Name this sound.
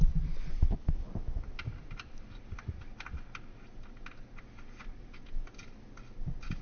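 bolt threading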